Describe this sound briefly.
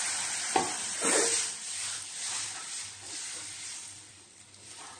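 Steel ladle scraping and clacking against a kadai as spices are stirred into a frying masala.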